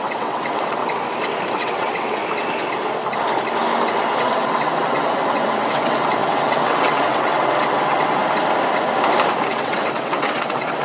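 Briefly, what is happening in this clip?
Semi-truck cab noise while driving: a steady rumble of engine and road, with scattered sharp clicks and rattles.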